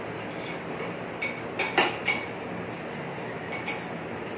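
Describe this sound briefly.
Metal stirring utensil clinking and scraping against a small stainless steel saucepan while a cheese and flour sauce is stirred on an induction hob.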